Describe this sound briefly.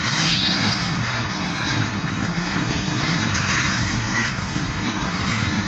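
Freight train of covered grain hopper cars rolling past: a steady rumble and clatter of steel wheels on the rails.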